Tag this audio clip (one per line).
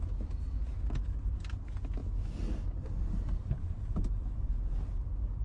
car-interior
getting-in-car
belt
door-slam
seat
car-door